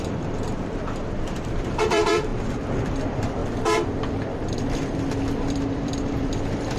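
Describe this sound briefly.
Steady engine and road noise heard from inside a moving coach bus, broken by about six loud vehicle-horn blasts.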